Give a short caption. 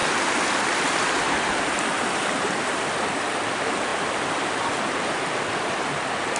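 Steady rushing of flowing water.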